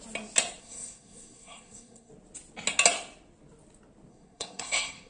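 A metal serving spoon clinking against stainless-steel plates and a pot as food is ladled out: a few scattered clinks, the loudest a quick cluster about two and a half seconds in.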